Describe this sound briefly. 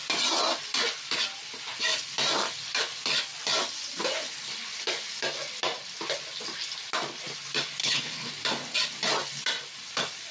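Metal spatula scraping and clinking against a wok in quick, irregular strokes as sliced onion, tomato and red bell pepper are stir-fried, over a light sizzle.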